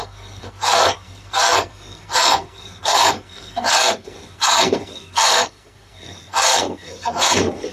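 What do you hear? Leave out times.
Hook tool cutting cherrywood on a foot-powered pole lathe as the bowl's foot is shaped.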